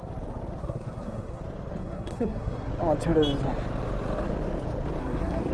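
Motorcycle engine running with steady wind and road rumble as heard from the rider's seat, growing slowly louder toward the end as the bike gathers speed.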